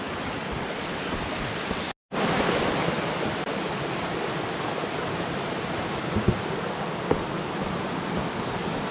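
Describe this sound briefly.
Steady rushing of a small forest creek tumbling over rocks.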